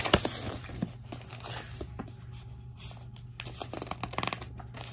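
Cardboard packaging from a laptop box being handled: irregular rustling and scraping of the card with many small clicks.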